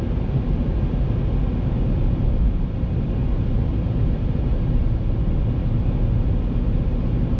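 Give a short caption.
A car driving along a road, heard from inside the cabin: a steady low rumble of tyre and engine noise.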